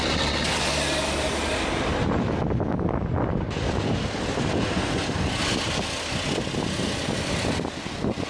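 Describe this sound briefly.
Highway traffic passing: heavy diesel dump trucks and cars, with tyre noise and engine drone.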